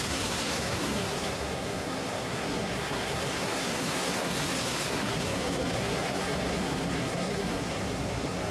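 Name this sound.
ocean waves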